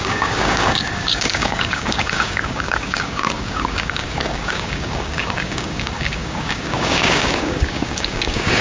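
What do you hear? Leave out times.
A dog biting and chewing carob pods, faint.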